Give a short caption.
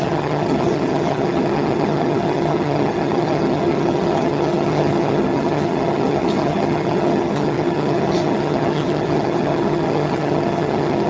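Steady cabin noise inside an airliner in flight: the jet engines and the rush of air past the fuselage, an even hum that holds level throughout the descent.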